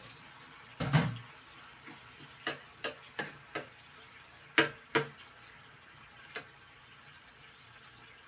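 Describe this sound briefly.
Spatula knocking and scraping against a nonstick frying pan as broccoli is stirred into sardine sauce: irregular sharp taps and clacks.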